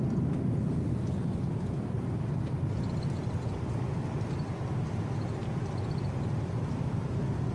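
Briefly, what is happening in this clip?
Airliner cabin noise in flight: a steady, even low drone of the jet engines and the air rushing past the fuselage.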